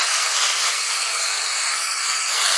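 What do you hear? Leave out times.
Sandpaper on a hand block rubbing plywood in quick back-and-forth strokes.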